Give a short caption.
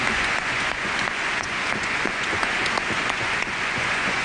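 Large theatre audience applauding, an even wash of clapping.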